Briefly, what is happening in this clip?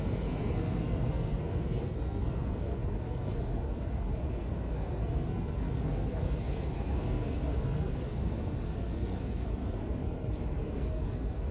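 R46 subway train pulling into the station alongside the platform.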